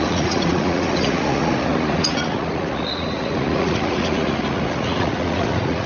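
Steady road traffic noise, with a few light clinks and clicks among it, the sharpest one about two seconds in.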